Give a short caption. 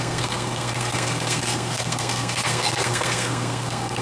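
Scissors snipping through cardstock in several short runs of quick snips with pauses between, over a low steady hum.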